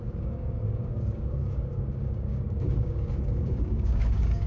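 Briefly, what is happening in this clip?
Inside a moving city bus: a steady low rumble of the drivetrain and tyres, with a whine that rises and falls in pitch as the bus speeds up and slows.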